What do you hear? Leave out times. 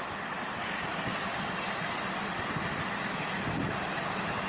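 A freight train hauled by several MLW diesel locomotives approaching.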